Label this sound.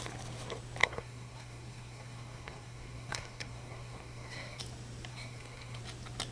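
handling noise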